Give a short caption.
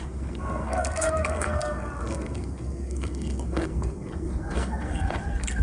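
Close-up mouth sounds of a man chewing a handful of rice and fried vegetables, with irregular crunchy clicks and smacks throughout.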